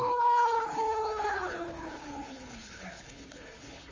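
One long wailing cry that slides slowly and smoothly down in pitch over about three seconds, then fades.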